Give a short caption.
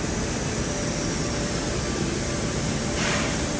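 AD60-class Beyer-Garratt steam locomotive 6029 standing at the platform.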